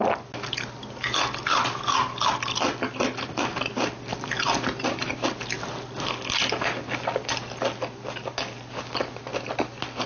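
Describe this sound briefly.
Close-miked chewing of crunchy glazed Korean fried chicken (dakgangjeong).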